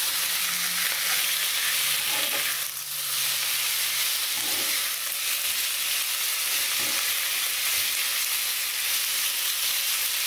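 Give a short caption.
Fish fillet pieces sizzling steadily in hot oil in a non-stick frying pan, with a few light scrapes and knocks of a plastic spatula as the pieces are stirred and turned.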